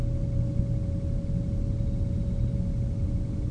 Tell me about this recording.
Multilayered drones dominate the soundscape of a forest surrounding an operational sand plant. A deer announces its displeasure of my being present halfway through. There is no sound manipulation in this recording.